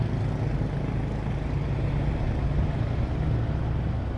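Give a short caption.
Motorcycle engine running at a steady pace while riding, with wind and road noise on the microphone.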